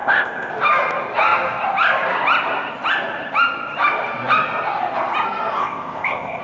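Miniature Schnauzer barking over and over in short, high, yappy barks, about two a second without letting up.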